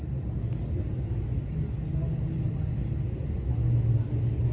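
Steady low rumble of a running motor, swelling a little about three and a half seconds in.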